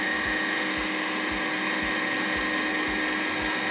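Vitek VT-3618 electric meat grinder running steadily under load while stuffing sausage casing: a constant motor whine with a low pulse about twice a second.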